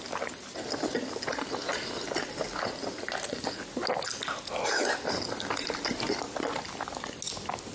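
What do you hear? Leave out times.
A man eating braised pork knuckle with rice, chewing and slurping mouthfuls in irregular bursts, with occasional clinks of chopsticks against a metal bowl.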